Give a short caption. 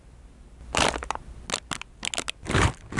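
Close-miked ASMR sounds of Ritz crackers and their plastic sleeve pack.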